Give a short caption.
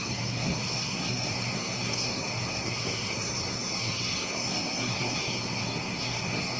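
Steady chorus of night-singing insects: several high, even trills at different pitches overlapping without a break.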